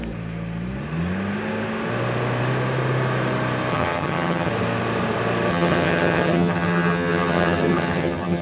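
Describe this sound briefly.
Mitsubishi cargo truck's diesel engine revved hard again and again, its pitch climbing and falling back many times as the truck labours through deep mud.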